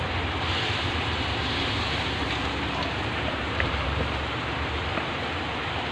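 Steady hiss of heavy rain mixed with corn fritters sizzling in a wok of hot oil, with a few faint pops.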